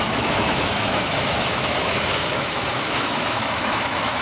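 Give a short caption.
A steam truck passing by.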